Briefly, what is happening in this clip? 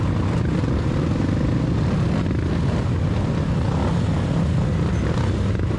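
Dirt bike engines running together in a steady, loud mix.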